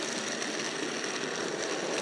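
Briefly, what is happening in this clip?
Model train running along the track: the steady whir of its small electric motor and gears, with a high thin whine and a few faint clicks from the wheels on the rails.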